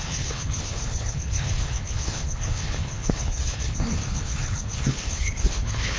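A cricket chirping in a high, steady, rapidly pulsing trill over faint low background noise.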